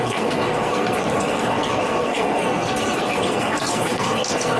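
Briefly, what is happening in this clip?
Bathroom tap running steadily into a sink while water is scooped and splashed onto a face by hand, irregular splashes over the stream, as cleanser is rinsed off the skin.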